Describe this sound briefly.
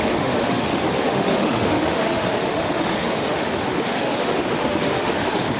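Passenger coaches of an express train running past at speed close to the platform.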